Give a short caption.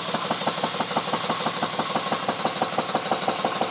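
Jensen #50 model steam engine.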